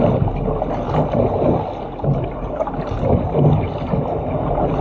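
Sea water rushing and splashing along the hull of a fishing ski paddled at speed through open-sea chop, in a steady wash with irregular surges.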